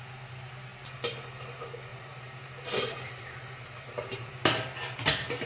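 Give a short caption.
Aluminium lid clanking against a steel karahi as it is set on and settled over the pan, several sharp metal clinks.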